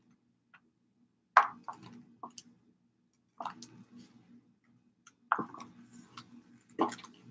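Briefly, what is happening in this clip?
Stiletto heels clicking on a tiled floor.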